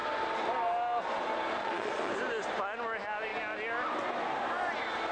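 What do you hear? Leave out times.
People talking and calling out close by over a steady crowd din in a large, echoing hall.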